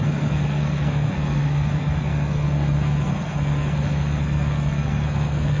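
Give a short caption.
Small AJ217 rice combine harvester running steadily as it cuts and threshes standing rice, its engine giving an even mechanical hum.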